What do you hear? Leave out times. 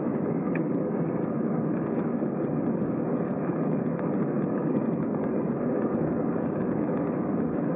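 Steady engine and rolling noise heard inside the cabin of an Airbus A320 as it moves along the runway for take-off.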